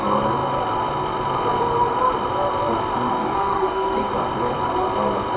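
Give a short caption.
Steady electrical hum and hiss with several fixed whining tones, under faint, indistinct background voices.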